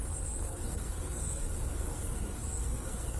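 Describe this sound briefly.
Outdoor background noise: a steady low rumble, with faint, short high chirps now and then.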